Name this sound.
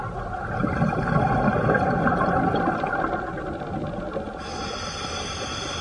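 underwater noise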